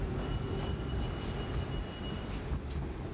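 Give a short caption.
A subway train running on the elevated tracks: a steady low rumble.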